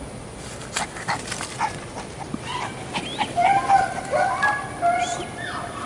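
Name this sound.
puppy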